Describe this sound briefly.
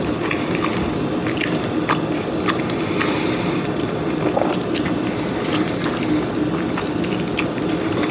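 A person chewing a mouthful of burrito close to the microphone, with small wet mouth clicks and smacks, over a faint steady hum.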